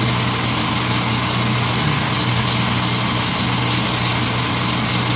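Steady low machine hum with constant tones, as from a fan or other running machinery in the workshop, with a few faint light clicks.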